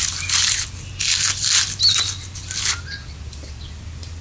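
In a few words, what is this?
insect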